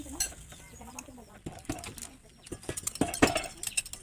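Sharp, irregular clicks and clinks from snails grilling in their shells on a wire rack over a charcoal stove, growing dense and loud about two and a half seconds in.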